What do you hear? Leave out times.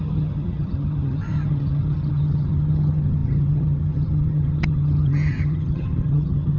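Outdoor city ambience: a steady low rumble with a held hum.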